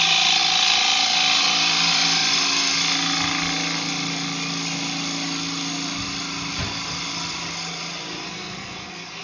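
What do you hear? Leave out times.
Wood lathe spinning a cherry bowl while a tool is held against its rim.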